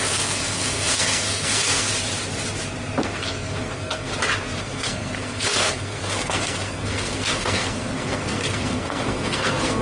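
A pot of water heating on a gas stove, coming up to the boil: a steady hiss with irregular pops and crackles of bubbles, a few louder than the rest.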